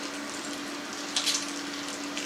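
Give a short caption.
Hand-cranked vertical sausage stuffer being turned, pressing pork forcemeat through the nozzle into a collagen casing, over a steady low hum.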